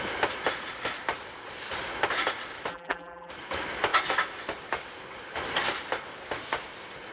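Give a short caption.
Loaded coal hopper cars of a freight train rolling past close by, their wheels clattering over the rail joints in a clickety-clack.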